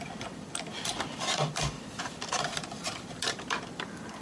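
Scattered small plastic clicks and taps as a 1/24-scale Axial SCX-24 rock crawler's chassis and steering servo are handled, with two louder knocks close together a little under two seconds in.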